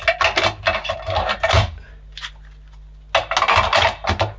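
Plastic 3.5-inch floppy disks clicking and clattering against each other and the metal magazine as they are loaded by hand into a floppy autoloader's stack. There are two bursts of clatter with a short pause between them.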